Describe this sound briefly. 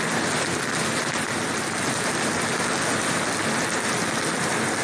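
Heavy rain falling steadily, a dense even hiss.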